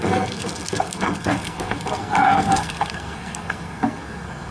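Slotted spatula scraping and tapping against a frying pan as it lifts the edge of a thin pancake to check the underside: a string of small clicks and scrapes, with a louder scrape about halfway through.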